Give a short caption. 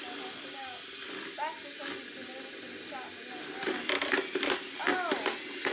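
Hexbug BattleBots toy robots running: a steady whirring hiss of their small electric motors and spinning disc weapon.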